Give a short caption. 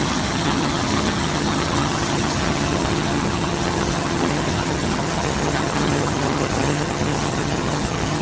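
TAMCO S7000 combine harvester, its Isuzu 6HK1 six-cylinder diesel running steadily under load while it harvests corn, growing louder as the machine comes closer.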